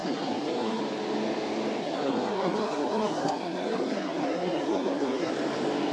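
A boat motor running steadily, a low, even engine hum.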